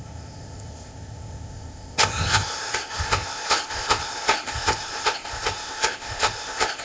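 Starter cranking a cold 4.8-litre LS V8 during a compression test, the throttle held wide open so it turns over without starting. The starter's whir carries a regular pulse about every three-quarters of a second. It begins about two seconds in and stops just before the end, after a low steady hum.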